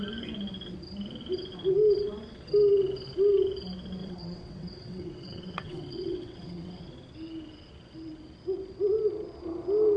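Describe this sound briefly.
Recorded night-time wetland animal sounds: a series of low hoots in two groups, over a steady, fast-pulsing high insect-like call and buzzy trills.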